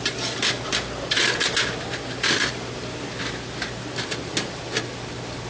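Light clicks and taps of flower crabs' shells and legs being set down on the perforated metal tray of a steamer pot. A quick cluster of sharper clicks comes about one and a half to two and a half seconds in, then scattered fainter ticks.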